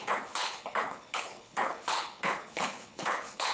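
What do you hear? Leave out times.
Table tennis rally.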